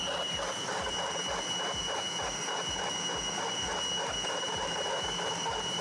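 Food processor motor running steadily while it mixes crumbly pastry dough, with a regular low thump about three times a second.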